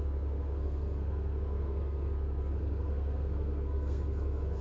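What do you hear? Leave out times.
Inside a diesel transit bus.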